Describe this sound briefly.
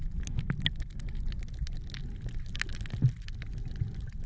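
Muffled underwater sound picked up by a camera submerged over a coral reef.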